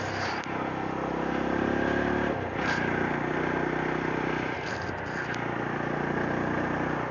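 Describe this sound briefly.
Yezdi Roadster's 334 cc single-cylinder engine and exhaust running as the motorcycle is ridden through a string of bends.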